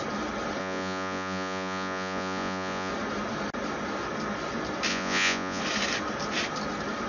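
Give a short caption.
Aerosol spray-paint can hissing in several short bursts as black paint is sprayed onto steel bars, over a steady background hum.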